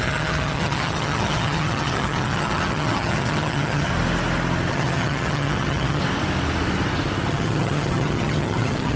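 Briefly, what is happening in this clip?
Street traffic.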